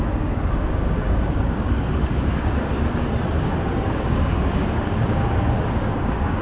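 Steady outdoor street ambience, mostly a low traffic rumble, with a slight swell about halfway through.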